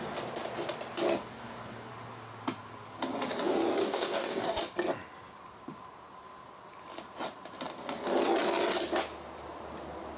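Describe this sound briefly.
A hand-held blade trimming overhanging veneer along the edge of a panel bonded with contact cement.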